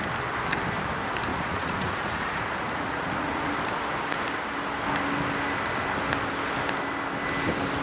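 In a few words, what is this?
diesel locomotive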